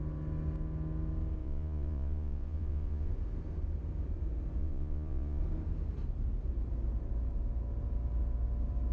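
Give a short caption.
A Fiat car's engine heard from inside the cabin as it drives up a hill road.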